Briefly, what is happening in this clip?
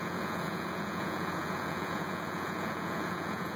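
Fire apparatus diesel engines running steadily at the fireground: a constant engine drone that does not change.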